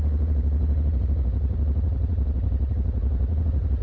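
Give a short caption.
Yamaha MT-07's 689 cc parallel-twin engine idling loudly through a Yoshimura muffler.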